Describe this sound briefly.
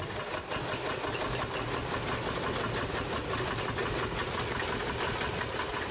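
Several vintage tractor engines running at idle together, a dense, steady mechanical clatter.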